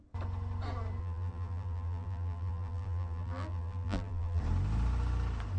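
An SUV's engine running steadily, then revving up and back down near the end as the vehicle pulls away, with a few sharp clicks over it.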